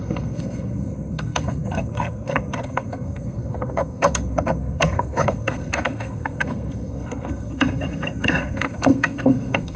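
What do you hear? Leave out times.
Small metallic clicks and taps from handling and bolting a metal bearing cover plate onto a gearbox housing, and from a tool working the bolts.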